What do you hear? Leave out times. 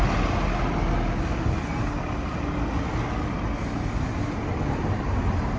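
Road traffic.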